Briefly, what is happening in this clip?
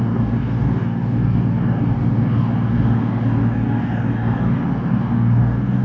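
Underfloor Cummins diesel engines of a CrossCountry Voyager multiple unit idling steadily.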